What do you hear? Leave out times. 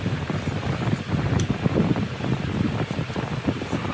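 Steady wind-like rumble and hiss.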